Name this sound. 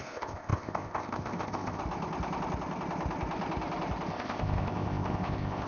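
diesel engine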